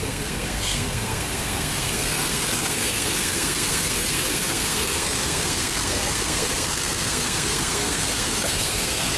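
Small fountain's foaming bubbler jets splashing steadily into their round basin, a constant rush of falling water that grows a little louder about one and a half seconds in.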